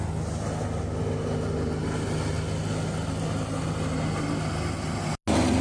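Nazar combine harvester's diesel engine and threshing machinery running at a steady working speed, a constant low hum. Near the end the sound breaks off for an instant and comes back louder.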